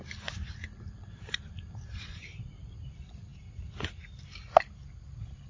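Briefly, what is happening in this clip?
Monkey biting into and chewing a crisp green fruit: scattered short crunches and clicks.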